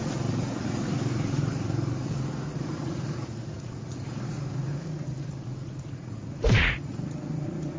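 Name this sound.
hum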